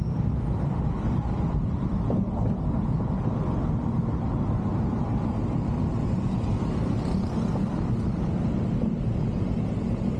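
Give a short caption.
Car driving at a steady speed: a constant low rumble of road and wind noise.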